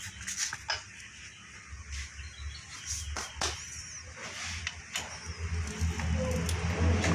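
A few scattered sharp knocks, a hammer handle tapping the piston crown to drive a ring-clamped piston through the ring compressor into the cylinder bore. A low steady hum runs underneath.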